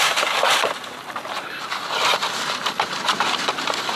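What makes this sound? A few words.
bird cage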